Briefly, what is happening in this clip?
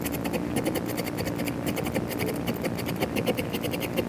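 Small file scraping in quick, short strokes across the stainless steel fret ends of a maple guitar neck, shaping and rounding them smooth.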